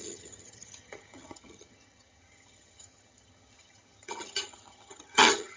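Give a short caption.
Steel spoon stirring and scraping through vermicelli payasam in a steel pot, with soft irregular clicks.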